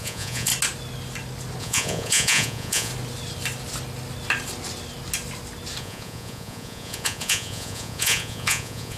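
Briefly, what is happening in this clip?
Irregular light metallic clinks and taps as a metal head gasket is handled and fitted over the studs on top of a Yamaha Blaster two-stroke cylinder. A faint steady hum runs underneath.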